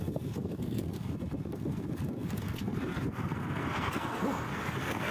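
Wind rushing over the microphone of a camera on a moving road bike: a steady low rumble, with a hiss of road noise swelling from about two and a half seconds in.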